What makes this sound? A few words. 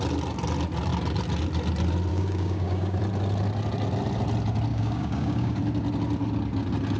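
truck engine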